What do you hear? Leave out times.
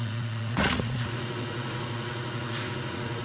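Steady electrical hum.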